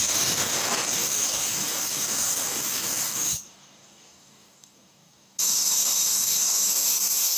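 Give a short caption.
Homemade arcjet thruster test firing on compressed air: the air jet hisses loudly out of the nozzle while the arc burns away the graphite electrode. It comes in three loud bursts that start and stop abruptly.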